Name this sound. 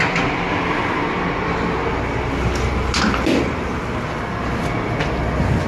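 elevator door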